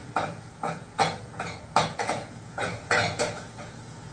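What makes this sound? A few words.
pot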